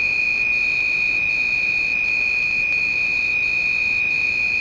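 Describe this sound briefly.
Night insects calling: a steady, unbroken high-pitched tone.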